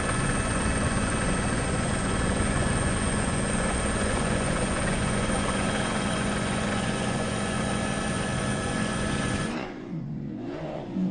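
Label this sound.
motorcycle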